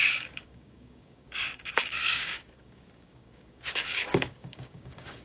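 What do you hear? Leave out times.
Stiff cardstock petals rustling and scraping against each other as they are handled and glued, in four short bursts with a few sharp clicks among them.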